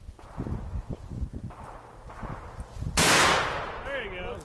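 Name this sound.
gunshot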